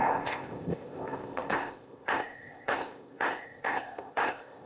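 A pistol firing a string of shots at targets, a shot roughly every half second through most of the stretch. Each is a sharp crack with a short ringing echo.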